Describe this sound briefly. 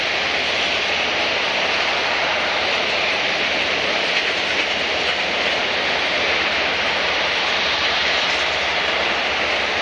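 Jet airliner engines running, a constant loud rushing noise that holds steady without rising or falling.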